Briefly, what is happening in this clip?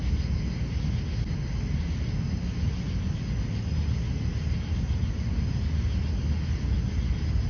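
Steady outdoor background noise with a low rumble and no distinct events.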